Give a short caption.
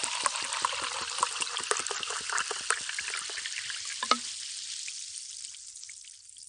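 Cola being poured over ice into a glass: a dense fizzing crackle of carbonation with the splashing stream.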